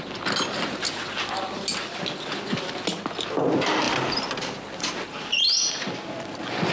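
Handling and rummaging noises with scattered clicks and knocks, then a wooden office cupboard door being opened about five and a half seconds in, with a short rising squeak.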